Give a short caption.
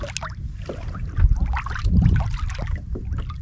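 Small waves slapping and gurgling irregularly against a kayak's hull, over a steady low rumble of wind on the microphone.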